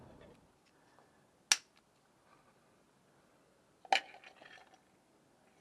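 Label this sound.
hand tools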